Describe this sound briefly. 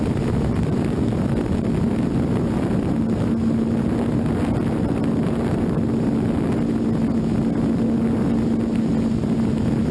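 Electric motors and propellers of a hovering FPV multirotor, heard through its onboard camera: a loud, steady propeller hum over rushing air noise.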